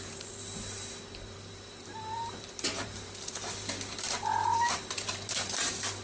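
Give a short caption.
Kittens giving short, high mews now and then, some rising in pitch, amid scattered sharp clicks and knocks from their play, over a faint steady hum.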